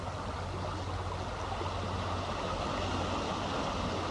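Small waves washing steadily over a stony beach at the water's edge.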